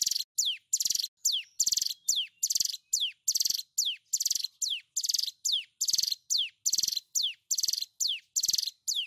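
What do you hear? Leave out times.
Male ciblek gunung, a mountain prinia, singing loudly and without pause.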